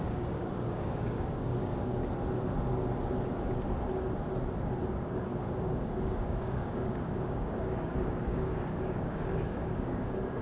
Leffis Key Preserve, Bradenton Beach, Florida, USA - Leffis Key Preserve
Medley of surf and passing motorboats.